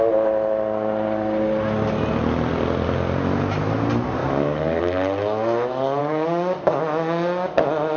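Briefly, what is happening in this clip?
Rally cars accelerating hard one after another, engines revving up in rising sweeps and dropping at each gear change, with sharp exhaust bangs and pops scattered through.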